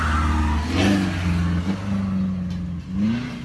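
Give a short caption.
Four-wheel-drive vehicle engines revving hard in soft sand, the pitch rising and falling again and again.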